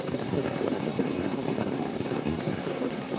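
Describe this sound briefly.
Steady heavy rain pouring down.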